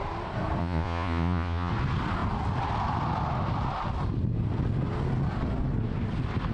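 Pickup truck engine revving hard as its rear tyres spin and squeal in a burnout on asphalt, easing off for a moment about three and a half seconds in before picking up again.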